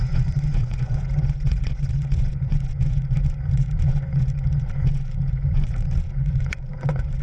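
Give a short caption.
Steady low rumble of a mountain bike rolling over a snowy, leafy trail, heard from a camera riding on the bike: tyre and wind noise, with a few sharp knocks as the bike hits bumps.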